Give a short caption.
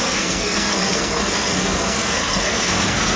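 Steady, loud hum and hiss of running industrial machinery, with no clear rhythm.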